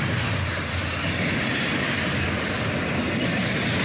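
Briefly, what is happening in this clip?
Double-stack intermodal train of container well cars rolling past close by.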